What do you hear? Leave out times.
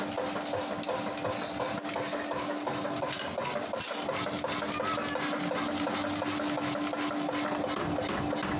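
Mechanical power hammer pounding hot steel in a rapid, steady rhythm of strikes over a steady hum, forging a stone-breaking chisel.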